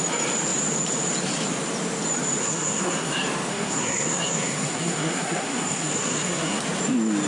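Insect trilling steadily at a high pitch with short breaks, over faint outdoor background noise. A few faint bird chirps come around the middle, and a brief low vocal sound comes near the end.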